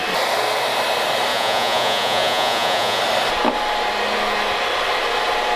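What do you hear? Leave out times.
Steady rushing machine noise, even and continuous, with a faint hum underneath.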